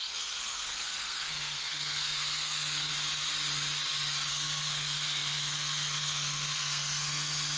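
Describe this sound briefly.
Electric angle grinder with a twisted-knot steel wire cup brush starting up and running steadily as it scours rust off a steel angle iron, the wire brush hissing against the metal.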